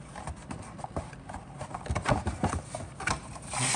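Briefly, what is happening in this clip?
Hands handling a cardboard model kit box and unfolding its paper instruction sheet: irregular taps, scrapes and paper rustling.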